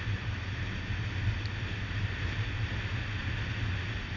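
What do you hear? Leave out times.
Steady wind rushing over the microphone on a moving motorcycle, with the low hum of a Honda Dazzler's 150 cc single-cylinder engine underneath at an even cruising speed.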